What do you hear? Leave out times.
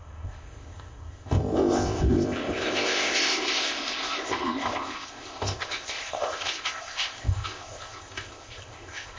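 American Standard 1.6 gpf tankless commercial toilet flushing through its chrome flush valve.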